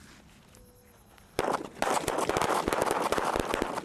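Ground firecrackers bursting: a short lull with a few faint pops, a sharp bang about one and a half seconds in, then a dense run of rapid crackling bangs.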